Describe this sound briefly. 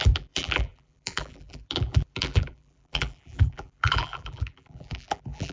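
Makeup containers (a glass foundation bottle, square compacts and foundation tubes) set down one after another into a padded makeup case with dividers.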